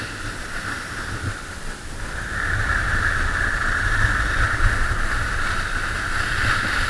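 Skis sliding over packed snow, a steady hiss that grows louder about one and a half seconds in, over a low buffeting rumble of wind on the microphone.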